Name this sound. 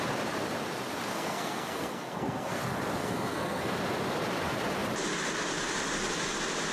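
ocean waves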